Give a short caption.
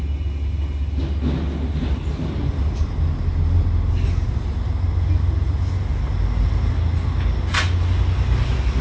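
KiHa 140 series diesel railcar heard from inside.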